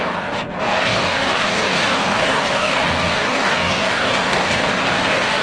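Two-wheel-drive pulling truck's engine idling steadily at the start line, with a brief dip in the sound about half a second in.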